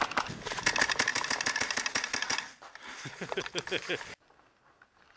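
PolarStar Jack HPA-powered M4 airsoft rifle firing on full auto: a long string of rapid sharp shots, about ten a second, for around three seconds, followed by quieter clatter.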